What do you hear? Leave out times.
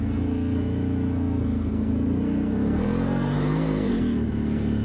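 CFMOTO CForce 1000 ATV's V-twin engine running under way.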